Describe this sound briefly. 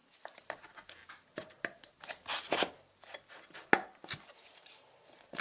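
Handling sounds: scattered light clicks, taps and knocks as a metal tin of silicone, its lid and a bottle in a plastic bag are handled on a tabletop.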